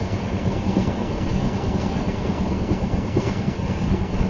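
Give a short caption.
Express train running at speed, heard from an open coach doorway: a steady rumble of wheels on rail with wind rush.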